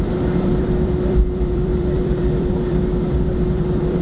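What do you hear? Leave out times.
Cabin noise inside an Airbus A319 taxiing after landing.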